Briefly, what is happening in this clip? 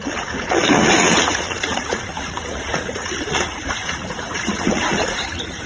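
Muddy water sloshing and splashing as elephants roll and wallow in a shallow pool, with a few louder splashes.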